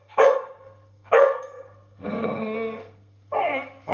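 Border collie puppy barking and growling at a piece of raw beef it won't eat. Two sharp barks come first, then a longer rough growl of about a second, then a falling yowl and one more bark near the end.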